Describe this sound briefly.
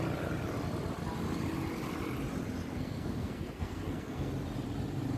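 A road vehicle's engine running nearby, a low hum whose pitch shifts a little and swells and fades in patches.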